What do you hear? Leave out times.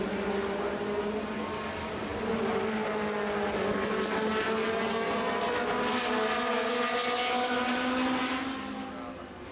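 Several racing cars' engines running loud through a corner, overlapping, their pitches rising and falling as they brake, shift down and accelerate away.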